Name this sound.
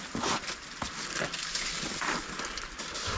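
movement noise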